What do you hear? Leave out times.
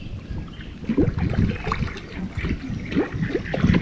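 Irregular splashing and sloshing of shallow water around a landing net as a hooked carp is brought in through the reeds.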